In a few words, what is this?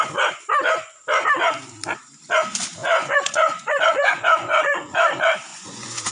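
dog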